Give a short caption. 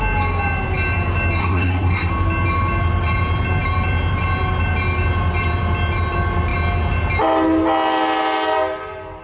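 Freight diesel locomotive horn sounding in long, loud blasts over the low rumble of the locomotives, with the grade-crossing bells ringing.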